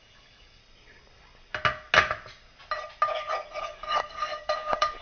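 A metal utensil knocking and scraping in a nonstick frying pan, stirring turmeric into oil. Two sharp knocks come about two seconds in, then quick scraping strokes over a ringing tone.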